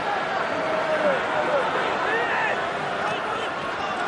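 Rugby stadium crowd: a steady din of many voices, with single shouts rising above it here and there.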